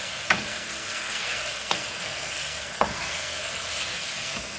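Fish pieces in a pepper sauce sizzling in a frying pan while a wooden spatula stirs them. The spatula knocks sharply against the pan four times.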